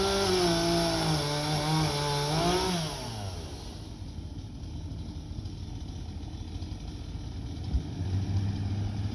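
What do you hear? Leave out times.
Chainsaw running at high revs, its pitch wavering as it cuts.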